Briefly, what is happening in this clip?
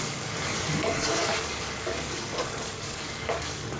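Fig pieces bubbling and sizzling in sugar syrup in a pan, stirred with a wooden spatula that scrapes and taps against the pan a handful of times over a steady hiss.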